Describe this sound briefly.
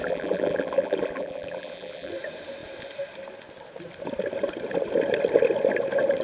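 Scuba diver breathing through a regulator underwater.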